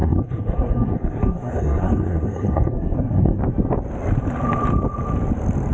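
Wind buffeting the microphone, with road and tyre noise from a moving electric bike, and a brief steady whine about four and a half seconds in.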